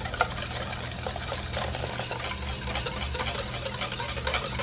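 Wire whisk beating egg yolks and sugar in a bowl, fast and steady, with fine ticks of the wires against the bowl, as hot cream is poured in to temper the yolks without curdling them.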